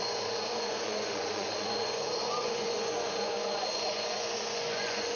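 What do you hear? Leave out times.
Bissell upright vacuum cleaner running steadily, its motor giving a constant whine, as it is pushed over a rug's edge and onto a hardwood floor.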